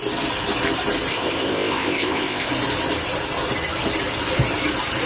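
Bathroom sink faucet running a thin stream into the basin, a steady hiss, with a soft knock about four and a half seconds in.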